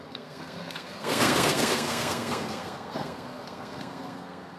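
Skid steer's diesel engine running steadily as it drives through brush, with a loud crunching crash about a second in that fades over a second or so as the machine runs over the ground-mounted GoPro, knocking it over.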